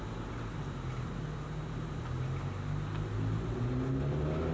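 Exhaust of a BMW 335i's turbocharged inline-six with its mufflers removed, a low steady drone at low revs that grows louder toward the end.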